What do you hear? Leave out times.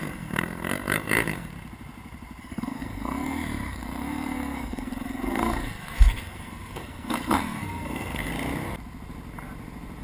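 Motorcycle engine being ridden, its revs rising and falling as the throttle opens and closes, with several sharp knocks and clatters along the way.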